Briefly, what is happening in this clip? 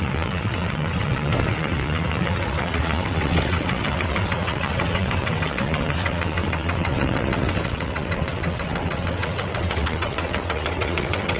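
Kubota DC-105X combine harvester's diesel engine running steadily under load while it cuts and threshes rice, with a dense, fast rattle of machinery over the engine.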